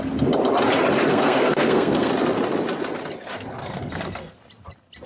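Water splashing as animals run through a shallow river, a loud churning rush that fades away about four and a half seconds in.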